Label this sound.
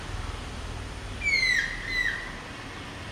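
kingfisher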